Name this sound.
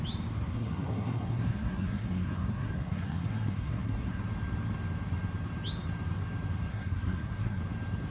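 crossing bell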